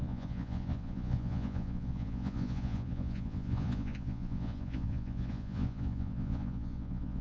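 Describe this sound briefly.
A 4x4's engine and drivetrain driving along a rough dirt track, heard from inside the cab: a steady low rumble with scattered knocks and rattles.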